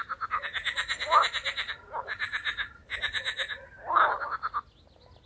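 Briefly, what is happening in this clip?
A chorus of frogs calling.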